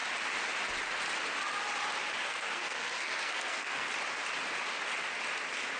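Audience applauding steadily in a concert hall, the clapping easing slightly near the end.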